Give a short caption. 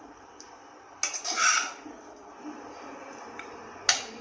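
Steel spoon scraping and clattering against a metal frying pan while scooping out cooked fried rice, in four short scrapes.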